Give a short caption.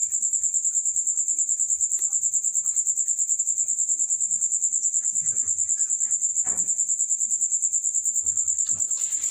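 Crickets chirping: a steady, high, fast-pulsing trill.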